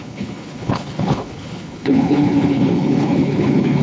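Two light clicks about a second in, then an electric winch motor on a Bad Boy Buggy's front bumper runs steadily for the last two seconds, letting a raised golf cart back down, and stops abruptly when the switch is released.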